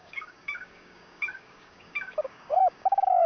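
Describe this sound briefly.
Spotted dove (cu gáy) cooing.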